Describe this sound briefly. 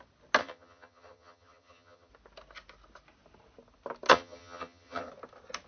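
Irregular clicks, taps and rattles of hard plastic and fittings as a hand tool and fingers work at the wiring and parts inside the opened housing of a Hoover Turbo Power upright vacuum, with a few sharper knocks spread through.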